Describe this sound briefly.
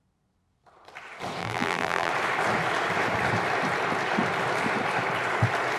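Audience applauding: a brief hush.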